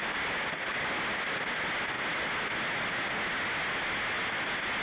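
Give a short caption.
Heavy hail falling, a dense, steady hiss of countless hailstones striking, with no let-up.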